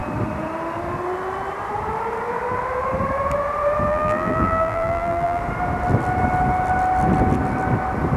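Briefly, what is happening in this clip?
Boeing 787 Dreamliner turbofan engine spooling up: a whine with several overtones rises steadily in pitch.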